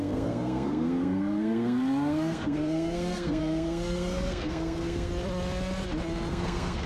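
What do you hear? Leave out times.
2017 KTM 125 SX supermoto's single-cylinder two-stroke engine revving hard under acceleration.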